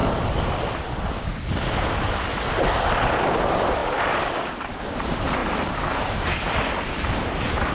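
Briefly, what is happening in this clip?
Skis running and scraping over a groomed piste during a downhill run, with wind rushing over the action camera's microphone; the snow noise swells in a few long carving swishes.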